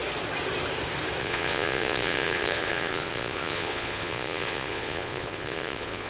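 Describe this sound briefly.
Steady outdoor background noise.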